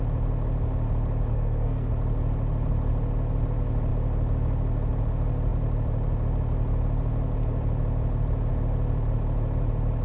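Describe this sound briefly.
A steady mechanical hum like an idling engine.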